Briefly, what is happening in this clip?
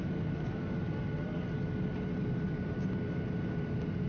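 Boeing 737 jet engines at low taxi power, heard from inside the cabin: a steady low rumble with a thin, constant high whine over it.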